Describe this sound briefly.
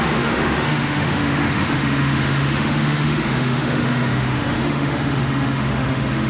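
Street traffic: a motor vehicle's engine running close by with a steady low hum, over the general noise of the road.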